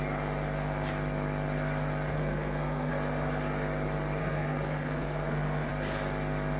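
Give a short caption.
A steady electrical hum and buzz of many even overtones that does not change, with faint indistinct voices under it now and then.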